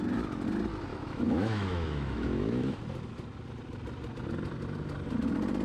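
Two-stroke KTM enduro dirt bike engine revving up and down under the rider's throttle while riding, with a sharp rise in revs about one and a half seconds in and again near the end.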